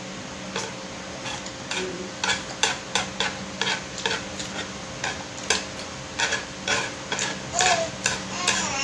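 Chopsticks clicking and scraping on a wooden cutting board as loose pancit canton noodles are gathered up, with mouth-eating sounds: a run of short, irregular clicks. A voice is heard faintly near the end.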